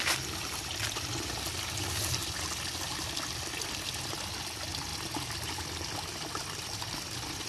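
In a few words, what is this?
trickling water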